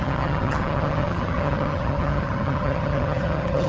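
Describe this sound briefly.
Steady low rumble of a vehicle engine running.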